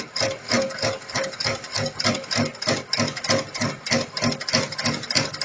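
Industrial sewing machine running steadily, stitching through braided boat rope with a rapid, even clatter of needle strokes.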